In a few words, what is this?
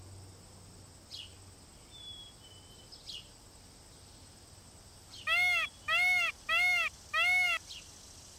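peacock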